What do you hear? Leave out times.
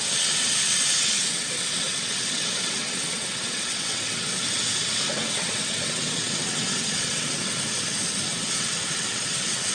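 Construction-site machinery making a loud, steady hissing noise.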